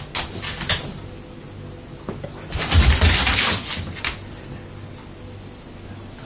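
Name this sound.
dog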